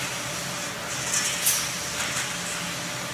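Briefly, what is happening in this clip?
An ERW steel tube mill and its NC flying cold saw cut-off running: steady machine noise with a constant low hum and a steady mid tone.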